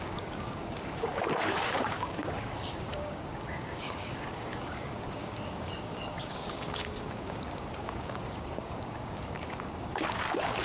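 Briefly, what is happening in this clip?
Water splashing in the shallows at the bank as an animal moves and breaks the surface: four separate splashes.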